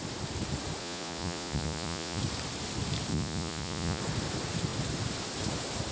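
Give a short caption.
Wind buffeting the microphone: a steady rushing noise with irregular low rumbling gusts.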